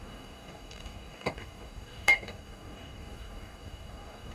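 Two sharp clinks of small earthenware spice pots knocking while spices are added to chicken in a clay pot. The second clink, about two seconds in, is louder and rings briefly. A faint steady outdoor background sits under them.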